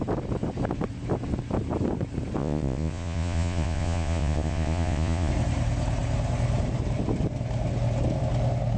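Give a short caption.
1970 Dodge Challenger's engine running at idle. It sounds uneven.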